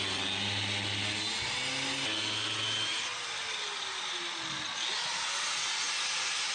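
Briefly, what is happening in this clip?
DeWalt angle grinder cutting through a seized steel nut on a Hendrickson trailer suspension pivot bolt, its motor pitch dipping and recovering as the disc is pressed into the metal.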